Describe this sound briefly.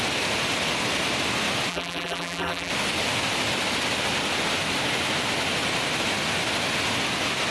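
A waterfall swollen with muddy flash-flood water pours over rock ledges in a loud, steady rush of water noise.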